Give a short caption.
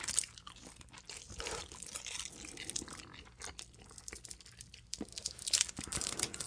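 Close-miked ASMR sounds of edible tape candy: irregular crinkling and tearing as strips are peeled off the roll, mixed with crunching and chewing.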